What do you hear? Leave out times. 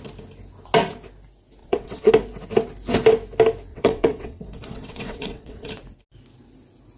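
Hands working with leaves and leaf-wrapped sticky rice parcels: an irregular run of knocks, clicks and rustling.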